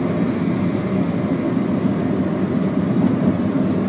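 Steady running noise of an InterCity 125 diesel train heard from inside its driving cab, an even rumble with no break or change.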